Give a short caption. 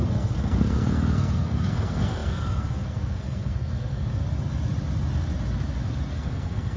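Several Indian V-twin touring motorcycles running as the group rides off one after another.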